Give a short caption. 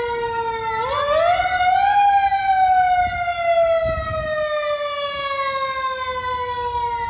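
Fire truck siren wailing close by.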